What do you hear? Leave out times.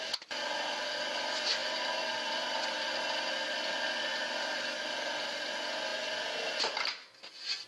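Slip roll machine rolling a sheet-metal bicycle mudguard into a curve.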